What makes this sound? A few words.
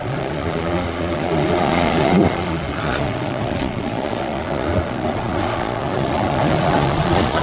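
SUV engine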